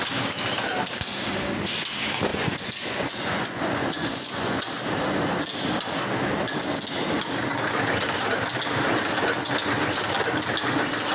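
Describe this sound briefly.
Groz-Beckert automatic drawing-in machine running: a steady, dense clatter of rapid mechanical clicks and whirring.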